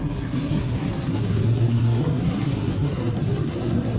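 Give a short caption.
Steady low rumble of a car's engine and tyres heard from inside the moving cabin, on a rain-wet road.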